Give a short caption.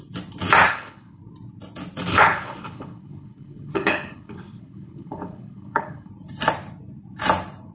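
Chef's knife slicing ginger on a wooden chopping board.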